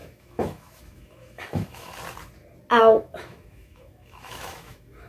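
A few light knocks and rustles of things being handled in a small room, with a short voiced sound from a person about two and a half seconds in, the loudest thing here.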